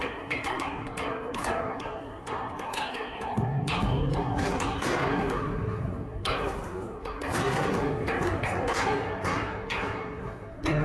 Saint-Aubin-lès-Elbeuf, France - Footbridge
We are both playing with a metallic footbridge.
19 September 2016